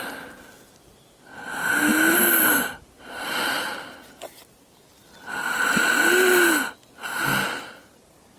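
A person's heavy, noisy breathing: two long drawn breaths with a slight rise and fall in pitch, each followed by a shorter breath, about four seconds apart.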